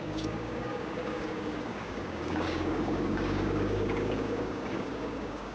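Sports car engine running at a steady, unrevved speed, getting louder from about two seconds in, then easing off near the end.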